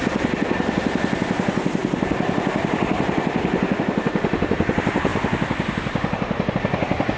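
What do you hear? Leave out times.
Boeing CH-47 Chinook tandem-rotor helicopter hovering with an underslung sling load, its rotors beating in a rapid, steady chop with a thin steady whine above it.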